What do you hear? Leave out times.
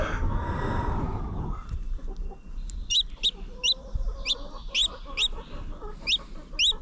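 Baby chicks peeping.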